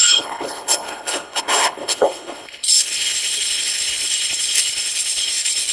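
A steel plate clanks down on a metal workbench, with a few more knocks as it is handled. About two and a half seconds in, an angle grinder starts cutting the sheet steel with a steady high-pitched noise.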